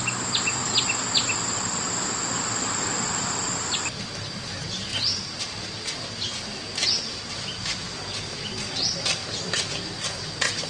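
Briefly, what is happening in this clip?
Insects droning steadily in a high pitch, with repeated short bird chirps in quick runs of three to five.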